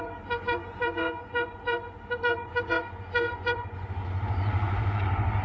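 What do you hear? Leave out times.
Indian Railways WDP4 diesel locomotive's air horn sounding one long blast.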